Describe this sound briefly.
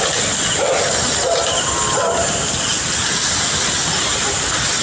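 Animal calls from the treetops.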